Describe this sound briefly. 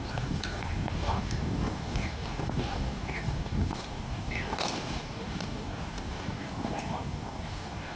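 Cricket net practice: scattered sharp knocks of a leather cricket ball off a bat and into the net over a steady low rumble, with faint distant voices.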